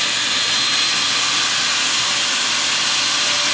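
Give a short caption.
A small vacuum cleaner running steadily, its hose sucking air through a Lego two-cylinder oscillating-piston vacuum engine, giving a constant rush of air with a steady whine over it.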